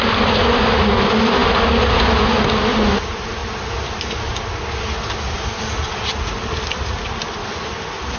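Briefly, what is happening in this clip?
Many honeybees flying around a hive opened for inspection, a dense steady buzz.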